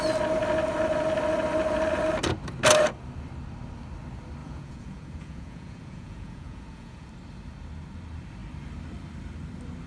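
Epson ink-tank inkjet printer running its head-cleaning cycle: a steady motor whine stops about two and a half seconds in, then comes one short loud burst of mechanical noise, and after it a quieter steady running noise as the printhead carriage moves.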